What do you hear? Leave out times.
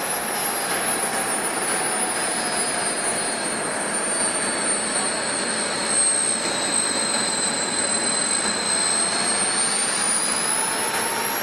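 Model turbojet engines (JetsMunt M166) on a large RC Airbus A380 whining at idle.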